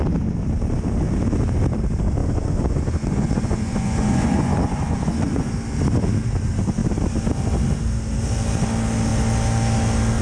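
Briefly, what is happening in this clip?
Aprilia Tuono's V-twin engine running hard at road speed, heard from the rider's seat under heavy wind noise on the microphone.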